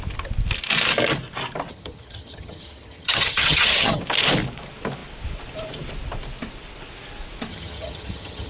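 Freshly laid fiberglass hull shell crackling and scraping as it is pulled away from the form it was laid on, in two bursts, about half a second in and a louder one a few seconds later, with light clicks between.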